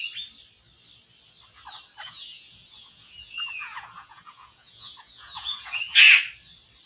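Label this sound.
bird call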